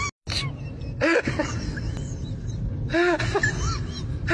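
A voice makes short excited squeals three times: each is a breathy rush followed by a few quick high yelps that rise and fall. A steady low rumble runs underneath.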